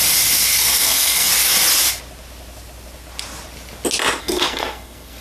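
Aerosol can of texturizing hair spray hissing in one continuous spray of about two seconds. A few short clicks and rustles follow around three and a half seconds in.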